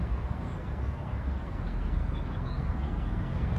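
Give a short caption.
Airbus A319's twin jet engines running at taxi idle.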